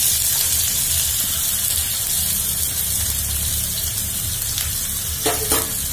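Chopped onions sizzling in hot refined oil in a kadai just after being added: a steady frying hiss that eases off slightly. A couple of short knocks come near the end.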